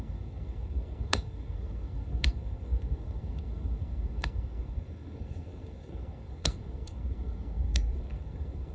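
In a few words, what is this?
model wheel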